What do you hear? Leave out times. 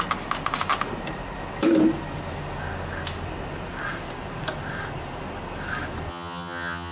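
Metal hand tools clinking and clicking while a half-inch hand tap on an extension is turned into a Subaru EJ aluminium engine block.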